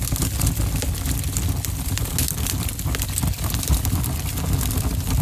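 A fire in a pack stove crackling, with irregular sharp pops over a low steady rumble. The loudest pop comes about two and a half seconds in.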